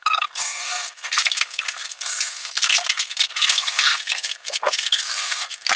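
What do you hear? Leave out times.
Cordless drill boring pilot holes and driving screws into MDF cabinet panels, heard as a thin, high-pitched, choppy whirring and scraping.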